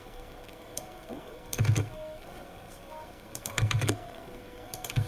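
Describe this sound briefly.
Computer keyboard typing: several short bursts of keystrokes with pauses between them as code is entered.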